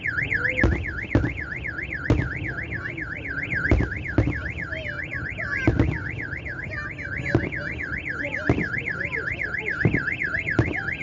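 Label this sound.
car alarm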